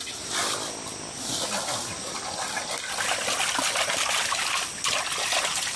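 Water splashing and trickling as hands scoop water from a plastic bucket and slosh it around in a metal pot, with many short splashes. A steady high buzz of forest insects runs underneath.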